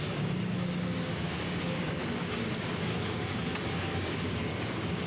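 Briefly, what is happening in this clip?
Busy road traffic running steadily close by, engines passing.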